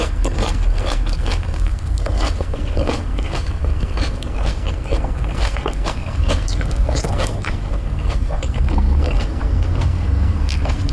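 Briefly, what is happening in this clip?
Close-miked eating: steady chewing with many small crunches and wet mouth clicks, irregular and continuous.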